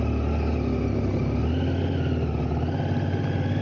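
Triumph Tiger 800's three-cylinder engine running at road speed while riding, with a steady drone and road and wind noise; the engine note shifts slightly about halfway through.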